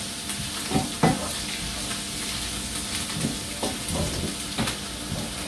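Onions, garlic and ginger sizzling faintly in a frying pan while a wooden spoon stirs them, with a few light knocks and scrapes of the spoon against the pan.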